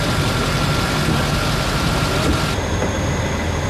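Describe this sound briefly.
Steady low drone of idling emergency-vehicle engines.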